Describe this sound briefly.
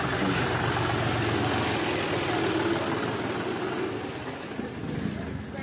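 John Deere 5050D tractor's three-cylinder diesel engine running.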